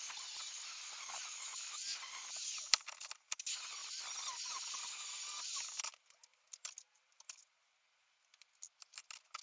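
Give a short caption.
Angle grinder with a flap disc grinding the edges of a steel plate: a steady high hiss of abrasive on metal.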